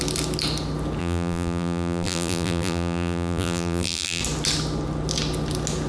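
Boiled crawfish being cracked and peeled by hand: faint, scattered shell crackles and snaps, with the loudest cluster about four seconds in.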